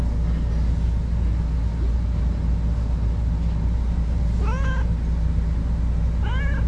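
A stray cat meows twice, two short calls about two seconds apart that rise and fall in pitch, while being stroked on the head. A steady low rumble runs underneath.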